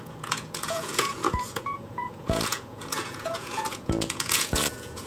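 Paper cookie box and cellophane-wrapped cookies being handled: crisp rustling and crinkling with sharp clicks and taps, mixed with a scatter of short beeping tones at different pitches.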